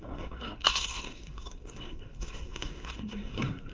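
A ridged Ruffles potato chip bitten with one loud crunch about a second in, followed by quieter chewing crunches. The crunch is deep.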